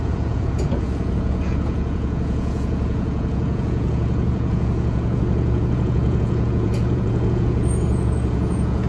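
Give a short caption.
Orion VII diesel city bus heard from inside the passenger cabin.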